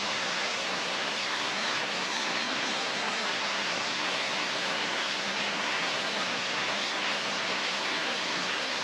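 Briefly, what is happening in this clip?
Small roadside waterfall: a steady, loud rush of falling water, unbroken throughout.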